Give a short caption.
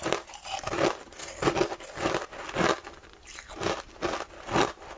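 Shaved ice coated with matcha milk powder crunching as it is bitten and chewed close to a clip-on microphone, in a quick, continuous run of crisp crunches.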